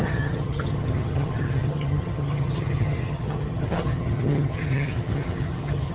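A steady low mechanical hum with scattered sharp clicks and knocks, about five of them, spread unevenly.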